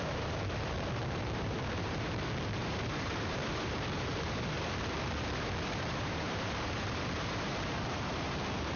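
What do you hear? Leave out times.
Former space shuttle main engine (RS-25) firing on a test stand: a loud, steady, unbroken rushing noise that holds at one level throughout.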